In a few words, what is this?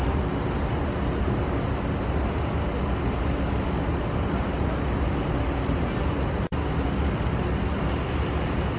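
tugboat engine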